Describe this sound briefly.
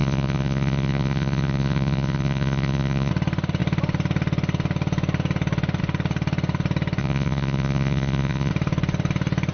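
Tow boat's engine running steadily under way, a loud constant drone over a steady hiss.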